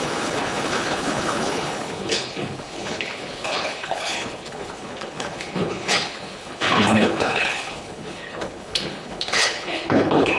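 A metal ladle clinking against an aluminium stockpot and a ceramic mug as broth is ladled out of a seafood boil, in a scatter of separate clinks and knocks. A steady hiss fills the first two seconds.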